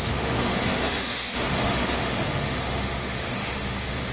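Handling noise of a suit jacket's cloth and lining being lifted and turned on a table, over a steady low workshop hum. There is one short hissing rustle about a second in, and a sharp click at the end.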